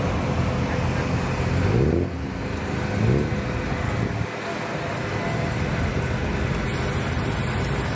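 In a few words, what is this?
car engine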